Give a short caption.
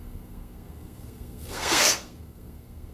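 A person's sharp, forceful breath.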